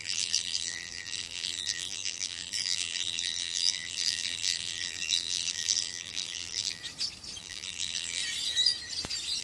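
A large flock of hundreds of songbirds chirping all at once: a dense, unbroken chorus of overlapping high chirps.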